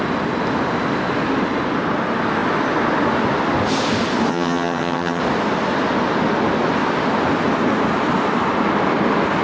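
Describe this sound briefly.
Steady traffic noise from a busy city street.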